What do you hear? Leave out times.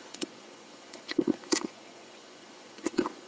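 Small plywood speaker-box parts being handled and set down on a wooden workbench: a few light clicks and taps.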